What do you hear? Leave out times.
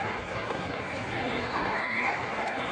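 Spectators and players talking and calling out over one another in an indoor sports hall, a steady wash of voices with a few brief higher-pitched calls.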